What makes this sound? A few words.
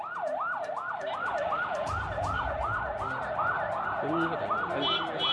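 siren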